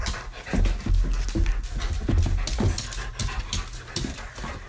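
Weimaraner panting and snuffling right up against the phone, in quick short breaths, with a few low bumps about a second in.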